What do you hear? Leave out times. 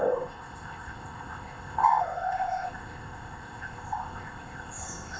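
Dog howling and whining.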